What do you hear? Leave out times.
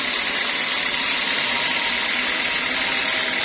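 Homemade band sawmill running steadily with a constant whine, its blade sawing teak wood.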